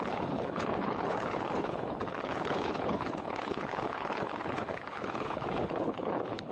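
Strong wind blowing on the camera's microphone: a dense, steady rush of noise that dips briefly about five seconds in.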